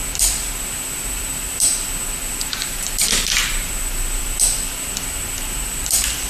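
Computer mouse and keyboard clicks: single sharp clicks every second or two, with a quick run of several clicks about three seconds in.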